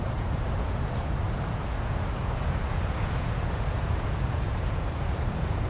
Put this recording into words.
Casuarinaceae, The sound of the wind moving the leaves, Sound of the waves, Zoom H6 M/S